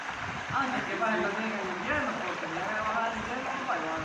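Low, indistinct talk from several people over the steady rush of flowing river water.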